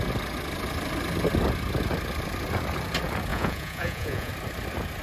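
Massey Ferguson tractors' diesel engines running steadily at low revs.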